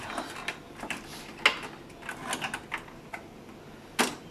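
Light plastic clicks and ticks as a screwdriver pries at the clips of a Fuji Xerox DocuPrint CM225 printer's plastic cover, which is stuck and hard to free. There is a sharper click near the middle and the loudest snap near the end.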